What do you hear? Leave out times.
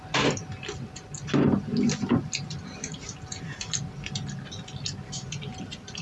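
Small plastic beads clicking and ticking against a plastic shell-shaped bowl and tabletop as a child handles them.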